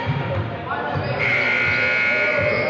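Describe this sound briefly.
Basketballs bouncing on a hardwood gym floor during a game, with indistinct voices of players and spectators echoing in a large hall. A few brief high squeaks cut through now and then.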